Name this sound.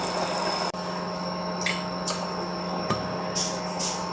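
induction hob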